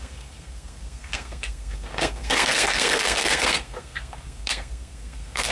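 Plastic bag of marshmallows crinkling and rustling as it is handled, loudest for about a second in the middle, among scattered light clicks and rustles.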